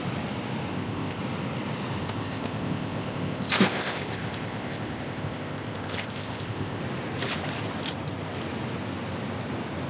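Spillway water rushing steadily below a dam. A few short, sharp knocks and splashes cut through it, the loudest about three and a half seconds in and three smaller ones a few seconds later.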